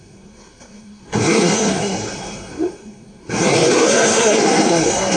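Bajaj 500-watt mixer grinder switched on about a second in and winding down about two seconds later. It is then switched on again and runs steadily and loudly.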